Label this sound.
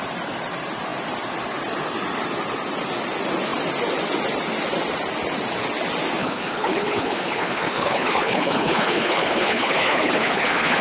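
river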